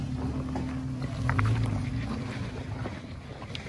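Toyota Tacoma pickup's engine running at low revs as the truck crawls over rocks in four-wheel-drive low, the engine note swelling briefly near the start and again about one and a half seconds in.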